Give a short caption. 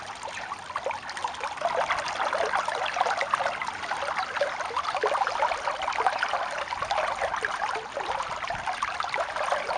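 Running stream water, a steady crackly babble.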